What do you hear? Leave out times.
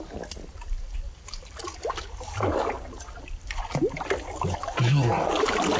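Splashing and sloshing in shallow muddy paddy water as a bamboo plunge-basket fish trap is pushed and worked through it by a wading person.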